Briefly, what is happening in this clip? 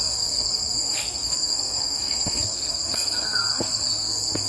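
A steady, high-pitched chorus of forest insects, holding several constant pitches without a break.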